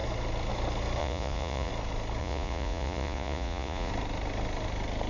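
KTM 390 Adventure's single-cylinder engine running at a steady, unchanging pitch while riding slowly down a dirt road, with road noise.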